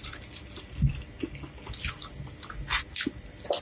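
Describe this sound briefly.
Close-miked wet mouth sounds of eating spicy fried instant noodles: irregular chewing clicks and lip smacks.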